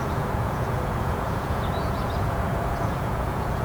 FenetreRue 24 Rue Edmond Nocard, Maisons-Alfort, France - Quiet Morning in Maisons-Alfort during covid-19
Quiet morning recording in Paris Suburb urban rumor birds
It's 6 o clock. We can here some Feral parrots, it's wild birds, witch are spreading into Paris Suburb for a few years
During Covid 19 containment
Recorder: Zoom H4Npro